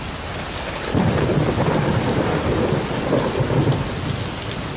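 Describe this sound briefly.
Heavy rain falling steadily, with two rolls of thunder.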